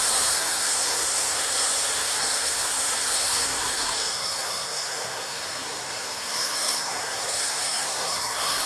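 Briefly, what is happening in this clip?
SuperFlow SF-1020 flow bench running, its big fans drawing air through the exhaust port of a 12-valve Cummins cylinder head with the valve open 100 thousandths. A loud, even rush of air with a steady fan hum underneath, really noisy from the heavy airflow.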